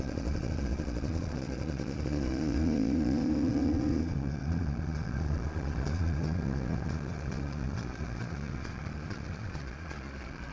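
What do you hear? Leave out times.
Dirt bike engine running under way along a dirt track, heard from the rider's seat.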